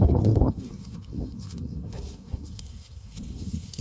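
Bighorn ram moving on dry, stony ground: a loud rough burst in the first split second, then soft scuffs and light clicks.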